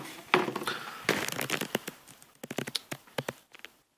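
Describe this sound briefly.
Paper crinkling and rustling, with small irregular knocks, as a wood-framed solar panel is laid down on a sheet of brown paper.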